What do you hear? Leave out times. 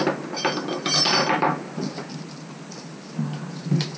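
Metal clicks and clinks from swapping the accessory on a cordless oscillating multitool: a steel blade is unclipped from the tool head and laid on the wooden bench, and another attachment is fitted.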